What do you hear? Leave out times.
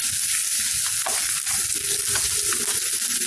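Battered whiting pieces frying in hot oil in a small camping pan: a steady sizzle with frequent small crackles and pops.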